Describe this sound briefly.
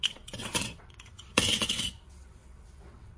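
Small hard parts handled on a workbench.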